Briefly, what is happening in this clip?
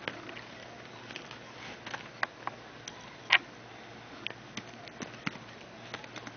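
Yorkshire terrier puppy gnawing a rawhide chew: irregular sharp clicks and crunches of teeth on the rawhide.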